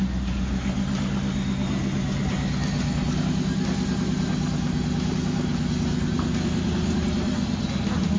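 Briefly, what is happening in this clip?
Off-road 4x4's engine running at low revs under a light, shifting throttle while crawling a slippery rock obstacle. The pitch rises and eases a little but never revs hard.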